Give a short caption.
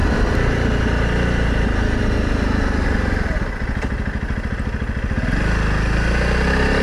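Honda CRF300 Rally's single-cylinder engine running on the move, with steady road and wind noise.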